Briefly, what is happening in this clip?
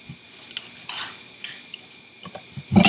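Metal parts of a Ford 6.0 Powerstroke VGT turbo clunking and scraping as the bearing housing is set onto the turbine housing and turned to find the spot where it seats.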